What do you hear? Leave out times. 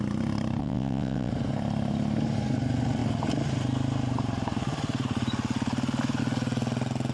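Large adventure-touring motorcycle engines running as the bikes ride a gravel mountain track, the engine note rising and falling with the throttle.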